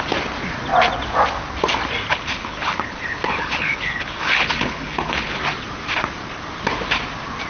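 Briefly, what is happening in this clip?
Tennis being played on a clay court: a scattered run of short scuffs, thuds and ball bounces, with a few sharp racket-on-ball strikes.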